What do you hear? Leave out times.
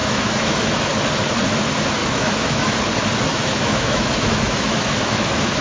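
Steady rushing water of Cat Creek Falls, a small waterfall pouring into a plunge pool.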